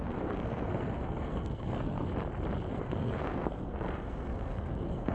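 Strong wind buffeting the microphone: a loud, steady, low rumbling noise.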